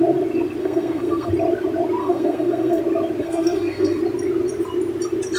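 Steady low droning hum with a bubbling texture, like machinery running in the background. A few light metallic clicks sound near the end as fingers work the small metal clip on a torque converter shaft.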